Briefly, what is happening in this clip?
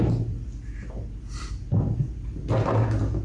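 Knocks and thuds of plastic containers handled on a tabletop.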